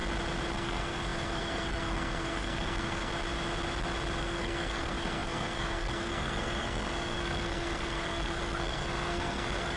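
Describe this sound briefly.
Electric pusher motor and propeller of an EasyStar II RC foam plane running at a steady cruise throttle: an even hum with a high whine above it. It is heard through the plane's onboard camera along with low wind rumble on the microphone.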